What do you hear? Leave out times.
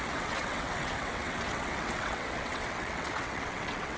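Steady rush of a fast river running over rocks.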